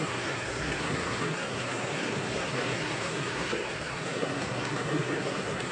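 Model freight train of hopper wagons rolling past on a layout's track: a steady, even rolling noise from its many small wheels.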